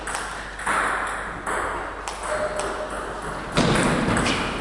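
Table tennis rally: the celluloid ball clicks off the bats and table in a quick, uneven series of sharp ticks. About four seconds in there is a louder rushing noise lasting about half a second.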